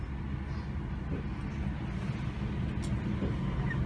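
Steady low rumble and hum of a train carriage's interior, with a single light click about two and a half seconds in.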